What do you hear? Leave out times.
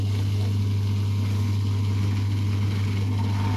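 Whirlpool ADP4108 dishwasher.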